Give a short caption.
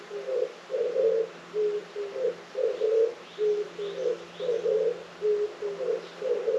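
A dove cooing.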